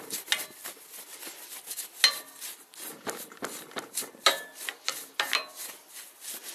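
Soft brush scrubbing dust off an antique iron sewing-machine treadle base: irregular scratchy strokes, about one or two a second, some with a brief metallic ring.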